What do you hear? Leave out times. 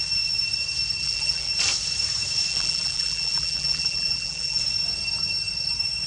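Insects trilling: one steady high-pitched trill.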